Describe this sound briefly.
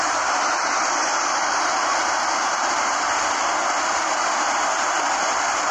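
Steady rushing of falling water from a waterfall.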